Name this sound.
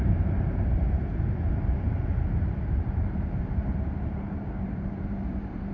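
jet airliner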